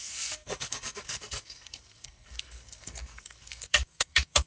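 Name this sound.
frying food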